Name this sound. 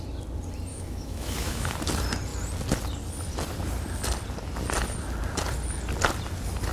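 footsteps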